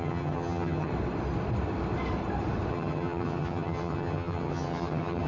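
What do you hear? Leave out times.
Passenger train running, heard from inside the carriage: a steady rumble of wheels on rails with a few faint clicks.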